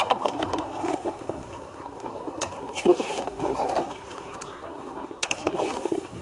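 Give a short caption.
Metal spatula stirring chicken pieces in a large aluminium pot, with irregular knocks and scrapes against the pot's sides over a wet, sloshing bed of sound.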